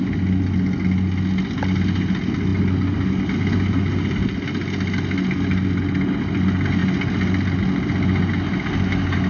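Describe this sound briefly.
Rice combine harvester engine running steadily under load, a constant low drone with a regular low throb.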